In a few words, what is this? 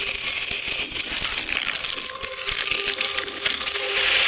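hiss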